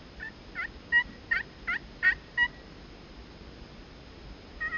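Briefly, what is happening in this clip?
Turkey yelping.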